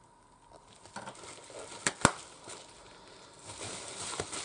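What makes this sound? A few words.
packaging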